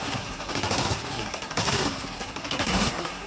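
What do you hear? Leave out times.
Diesel tractor engine running, its exhaust blowing up a large latex balloon held over the silencer.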